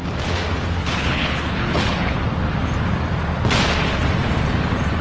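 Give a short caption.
Rock blasting with explosives: a run of sudden booms over a continuous low rumble.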